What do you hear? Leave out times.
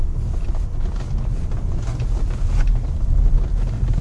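Steady low rumble of a 2002 Lexus LS 430 on the move, heard from inside its cabin.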